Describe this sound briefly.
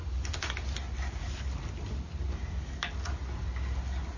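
Hand brace turning an auger bit as it bores into a wooden mallet head: a low rumble from the cutting.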